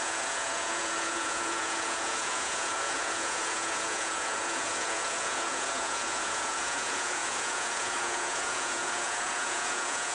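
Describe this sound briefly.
Electric jet-surfboard jet drive running steadily on a test rig, a steady motor whine over the loud rush of water churning out of the pump outlet.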